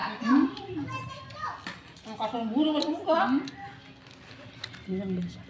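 A child's voice talking and calling out in short bursts, with a lull about two-thirds of the way through and a few faint clicks.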